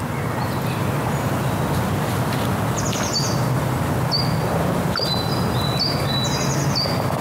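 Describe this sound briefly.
Waterfall water rushing in a steady noise. It fades in after a brief cut.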